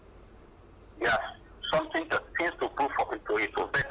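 Speech only: after about a second of pause, a phone-in caller's male voice talks rapidly.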